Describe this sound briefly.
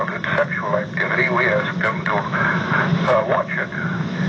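Speech only: a recorded telephone conversation between two men, their voices thin over a steady line hiss.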